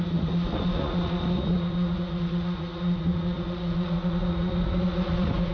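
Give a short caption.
Hexacopter's electric motors and propellers humming steadily in flight, heard through the onboard camera's microphone.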